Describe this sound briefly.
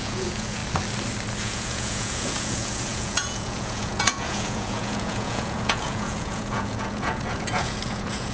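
Egg-and-cheese patties for pizza toast sizzling on a hot flat-top griddle, with sharp clicks and scrapes of a metal spatula on the griddle plate as they are turned.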